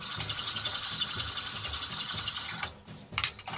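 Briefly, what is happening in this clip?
Continuous rubbing and scraping on wood as the hatchet's wooden handle is shaped to fit the head.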